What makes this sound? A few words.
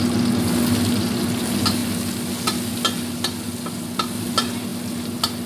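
frying food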